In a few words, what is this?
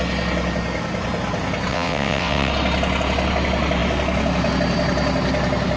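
diesel locomotive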